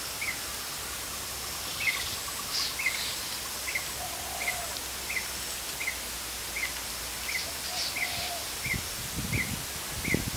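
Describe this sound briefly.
Rural outdoor ambience.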